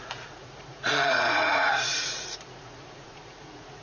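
A man's long, heavy voiced exhalation, a sigh or groan falling in pitch, about a second in and lasting about a second and a half, the breath rushing out in two pushes.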